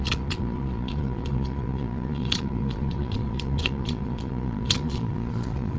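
Small, irregular clicks and light rustles of fingers pressing foam adhesive dimensionals onto a cardstock panel and handling the paper, over a faint steady hum.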